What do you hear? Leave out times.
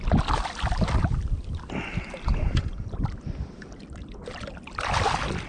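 Shallow water sloshing and splashing in irregular bursts around a rope stringer of speckled trout as a wading angler handles it.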